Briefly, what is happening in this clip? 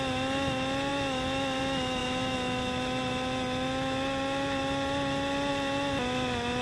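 Parrot Disco drone's electric motor and rear pusher propeller buzzing steadily in flight.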